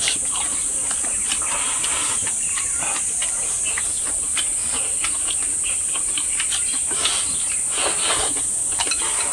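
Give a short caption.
A steady, high-pitched chorus of insects buzzing throughout.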